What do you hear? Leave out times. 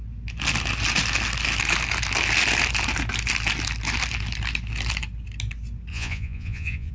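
Clear plastic bags of LEGO bricks and paper inserts crinkling and rustling as they are handled, in scattered handfuls of crackles.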